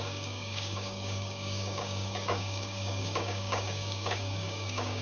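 Rohu fish steaks shallow-frying in mustard oil, sizzling steadily, with about a dozen short scrapes and taps of a silicone spatula against the pan as the pieces are turned. A steady low hum runs underneath.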